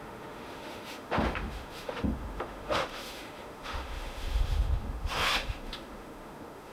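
Handling noises from a long blue tube stood on end on a tarp over wooden porch boards: a few separate knocks and scrapes in the first half, then a stretch of rubbing with low thumps, the sharpest knocks about one and a half seconds in and near the end of the rubbing.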